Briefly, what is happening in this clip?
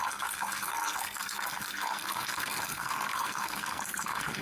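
Water trickling and splashing from the spouts of a small handmade tabletop fountain into its pebble-lined basin, a steady light splashing with a faint steady hum underneath.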